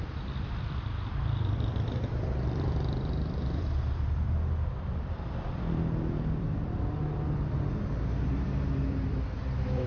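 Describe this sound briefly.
Steady low rumble of a car driving in road traffic: engine and tyre noise with wind on the microphone.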